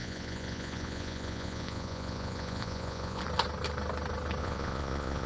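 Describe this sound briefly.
A vehicle engine running steadily at low speed, a constant low hum.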